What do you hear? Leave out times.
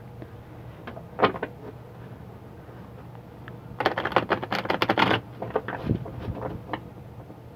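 Tarot cards being riffle-shuffled by hand.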